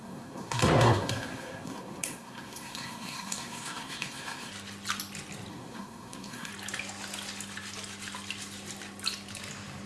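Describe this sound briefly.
Hands rubbing and swishing boiled chickpeas in a plastic bowl of water in a sink to loosen their skins: soft sloshing and splashing with small clicks.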